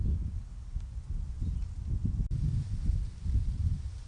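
Low, uneven rumble of wind buffeting the microphone, with a short break about halfway through.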